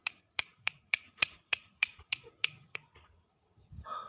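A run of about eleven sharp clicks, roughly three a second, then a green junglefowl begins to crow near the end.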